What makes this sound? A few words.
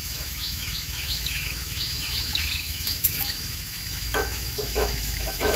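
bird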